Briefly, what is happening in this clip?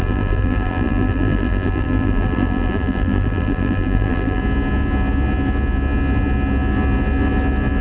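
Cabin noise of an Airbus A320-214 climbing after takeoff: its CFM56-5B engines and the airflow give a loud, steady rush with several steady tones held over it.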